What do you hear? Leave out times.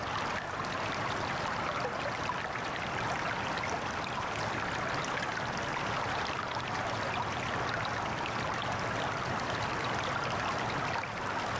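Running water, streaming and trickling steadily without a break.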